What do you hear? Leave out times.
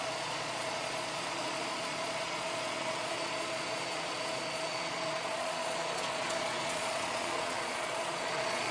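Upright vacuum cleaner running steadily over carpet, its motor holding a steady whine under the rush of suction.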